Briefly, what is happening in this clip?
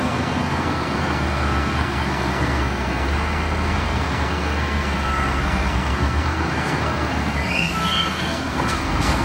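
Diesel engines of heavy earthmoving machines working, running steadily and revving up and down under load, with a few light knocks.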